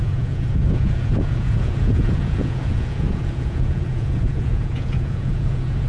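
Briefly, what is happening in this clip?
Scattered wooden knocks and thuds from a homemade plywood-and-2x4 pickup ramp being handled at the tailgate, over a steady low rumble.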